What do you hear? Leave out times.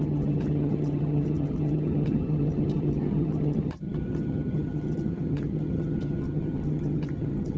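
Steady in-flight drone inside the cabin of an Airbus A320-family airliner: jet engine and airflow noise heard at a window seat.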